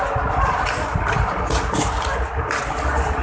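Sheets of paper rustling as they are handled and shuffled close to a lapel microphone, with a few short sharp snaps of the paper.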